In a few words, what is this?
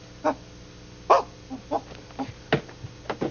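puppet voice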